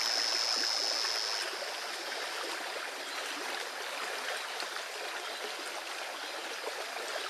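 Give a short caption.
Stream water running steadily.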